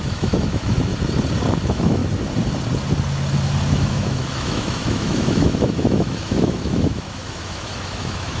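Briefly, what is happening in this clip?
Ford F750 bucket truck running as its Versalift VN50 boom is raised and swung.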